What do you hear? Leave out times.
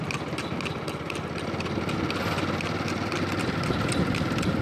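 Horse's hooves clip-clopping on a paved road in a quick, even rhythm as the ridden horse moves at a brisk gait.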